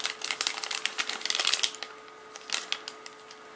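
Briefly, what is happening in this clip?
Bubble wrap and a plastic bag crinkling and rustling as they are pulled off a wristwatch by hand.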